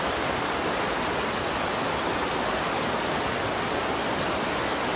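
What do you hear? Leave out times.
Fast river water rushing over a rocky riffle: a steady, unbroken rush.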